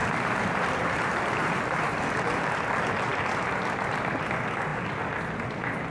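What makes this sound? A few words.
applause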